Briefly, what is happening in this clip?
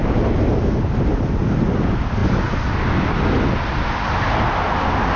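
Strong wind buffeting the microphone as a constant low rumble, with road traffic going past.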